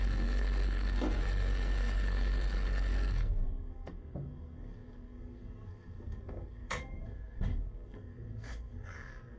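A vehicle's engine running at idle, switched off about three and a half seconds in, followed by a few sharp knocks and clicks.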